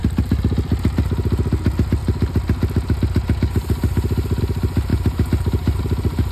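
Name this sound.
motorcycle engine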